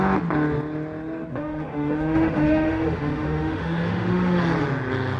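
Several demolition derby cars' engines running at once, the pitches overlapping and swelling a little as they are revved lightly.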